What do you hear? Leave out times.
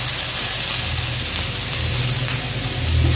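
Chopped beans, carrots and spring onions sizzling steadily in butter in a nonstick frying pan as they are lightly sautéed, with a few light scrapes of a metal spoon stirring them.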